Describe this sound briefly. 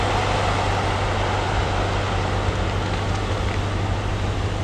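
Cat 568 shovel logger's diesel engine running steadily.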